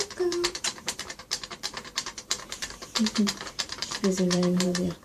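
Rapid, irregular light clicking and scratching of a small rodent's claws scrabbling about, with a few short murmured voice sounds. The sound stops abruptly about half a second before the end.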